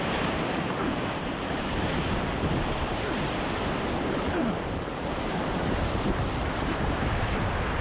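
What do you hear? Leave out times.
Big-water whitewater rapid rushing and crashing around a canoe as it runs through the waves, a steady, loud wash of breaking water.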